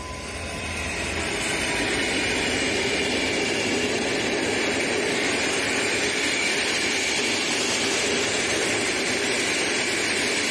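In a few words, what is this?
freight train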